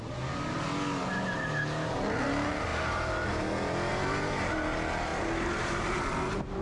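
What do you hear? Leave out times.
Dodge Charger SRT's V8 engine accelerating hard, heard from inside the cabin.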